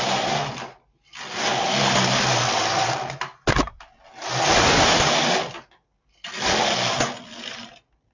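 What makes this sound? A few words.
knitting machine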